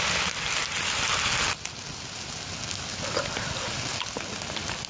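Vegetables sizzling in a frying pan. The sizzle drops off sharply a little under two seconds in, leaving a fainter hiss with scattered ticks.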